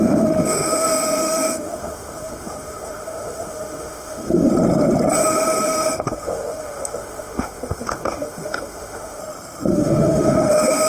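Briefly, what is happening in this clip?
A scuba diver breathing through a regulator underwater.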